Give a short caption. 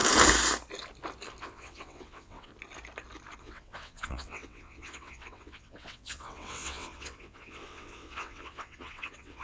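Close-miked mukbang eating sounds: steady chewing and crunching of stew, rice and kimchi.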